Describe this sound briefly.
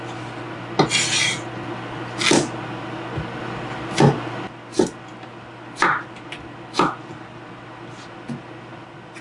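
Kitchen knife chopping on a wooden cutting board, dicing tofu and slicing Korean zucchini.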